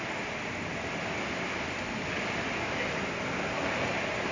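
Steady rushing background noise with no distinct knocks or voices.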